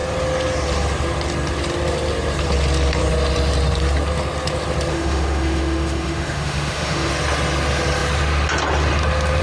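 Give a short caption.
Hitachi crawler excavator's diesel engine running steadily at work, with a few sharp metallic clanks.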